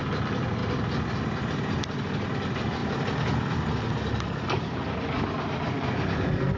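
Boat engine running steadily, with a few faint clicks over it.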